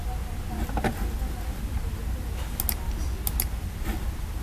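Computer mouse button clicking: a soft knock about a second in, then two quick pairs of sharp clicks near the three- and three-and-a-half-second marks, over a low steady hum.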